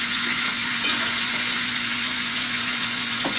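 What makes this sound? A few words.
frying food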